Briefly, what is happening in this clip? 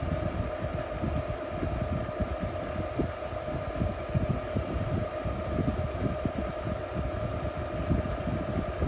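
Epson L3216 EcoTank printer running its initial ink charge.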